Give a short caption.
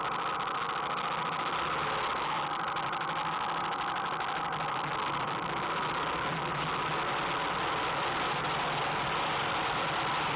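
Single-cylinder four-stroke motorcycle engine running steadily at low trail-riding speed, heard close from on board the bike.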